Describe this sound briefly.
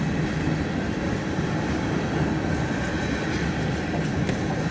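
Coal hopper cars of a freight train rolling past: a steady rumble of steel wheels on rail.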